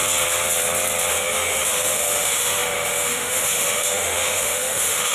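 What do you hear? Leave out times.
Backpack brush cutter's small petrol engine running at high revs. Its pitch rises and falls as the throttle is worked while the tanika blade cuts through grass and undergrowth.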